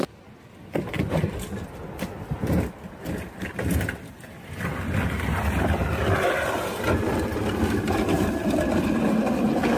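A few knocks, then from about halfway a steady, loud rumbling scrape as an armchair carrying a person slides down an asphalt driveway.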